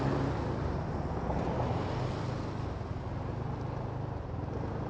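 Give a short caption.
Kymco Downtown 350i scooter's single-cylinder engine running under way.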